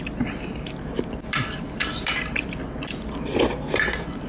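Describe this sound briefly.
Metal spoon clinking and scraping against a glass baking dish as misua noodle soup is scooped up, with chewing in between. The clicks come irregularly, sometimes several in quick succession.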